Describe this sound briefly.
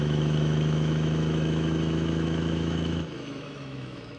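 A motor vehicle engine running, breaking off and resuming abruptly a few times.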